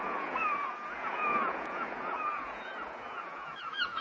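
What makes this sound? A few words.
gull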